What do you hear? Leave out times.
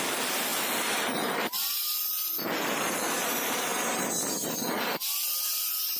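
Angle grinder with a cut-off disc cutting stainless steel square tube, a loud steady grinding noise in about four long passes.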